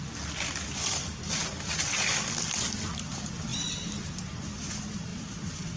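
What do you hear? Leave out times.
Dry fallen leaves crackling and rustling in irregular bursts as macaques move about on the leaf litter.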